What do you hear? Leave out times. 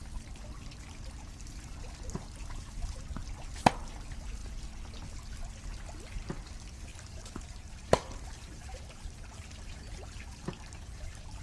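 Tennis racket, a Yonex VCORE Tour G, striking the ball on groundstrokes.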